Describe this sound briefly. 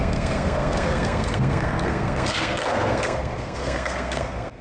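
Skateboard wheels rolling over paving.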